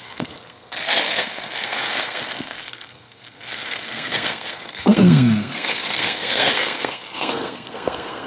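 Clear plastic packaging bag crinkling and rustling as it is pulled off an engine and crumpled by hand, in several bouts with small clicks between them.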